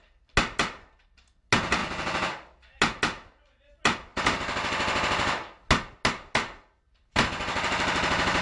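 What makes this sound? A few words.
gunfire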